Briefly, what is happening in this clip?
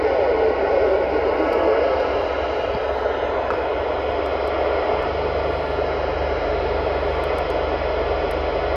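CB radio receiving on AM, its speaker giving out steady skip static with faint, unintelligible distant voices mixed in, swelling and sinking a little at times.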